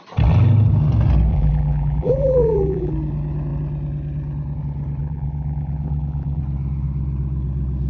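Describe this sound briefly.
Straight-piped 5.7-litre Hemi V8 of a Dodge Challenger R/T on a warm start.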